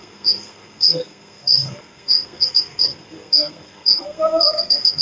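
Cricket chirping: short high chirps about half a second apart, turning in the last second into a quick even run of about six a second.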